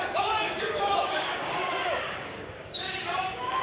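Several people shouting and calling out at once in an echoing gym hall, with occasional thuds; the voices ease briefly a little before three seconds in, then pick up again.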